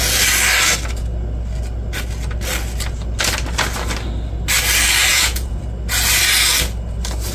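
A D2-steel folding-knife blade slicing through a glossy paper flyer in three rasping cuts, one near the start and two close together in the second half, with a short tick between. It is a paper test of the factory edge, which cuts not super clean but not bad either.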